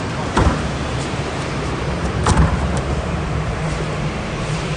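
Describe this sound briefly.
Steady low hum of downtown traffic.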